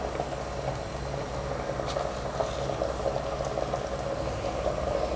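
Spiced biryani liquid with rice and quail bubbling at a steady boil in an open pressure cooker.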